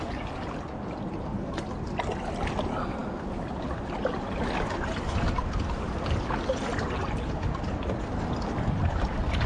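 Water lapping and splashing around a small boat, with wind rumbling on the microphone and a few light knocks.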